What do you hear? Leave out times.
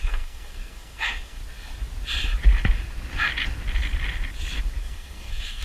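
A climber breathing hard in short, repeated puffs while crawling along a rock ridge, over wind rumble on the microphone.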